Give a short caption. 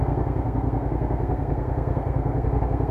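Motorcycle engine running steadily at low revs while the bike creeps along at walking pace, with no revving.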